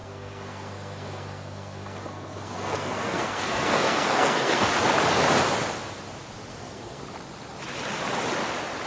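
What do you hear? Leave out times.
Small waves breaking and washing up a sandy beach.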